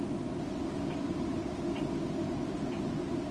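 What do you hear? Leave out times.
A cat purring close by, a steady low rumble that never lets up.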